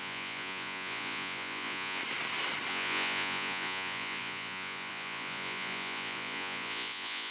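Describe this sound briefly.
TNT Broadway Show fountain firework spraying sparks.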